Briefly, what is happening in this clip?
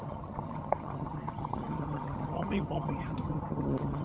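Wind buffeting the helmet-mounted camera microphone and e-bike tyres rolling over a dirt road.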